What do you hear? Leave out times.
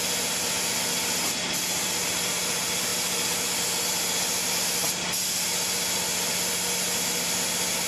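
Automatic paint-spraying machine's air-atomising spray guns hissing steadily over a steady machine hum.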